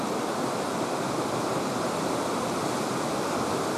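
Steady rushing of the Hozu River, swollen after rain.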